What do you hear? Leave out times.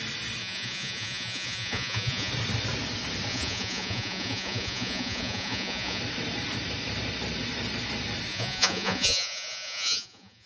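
2018 Mazak VTC-200G vertical machining center running.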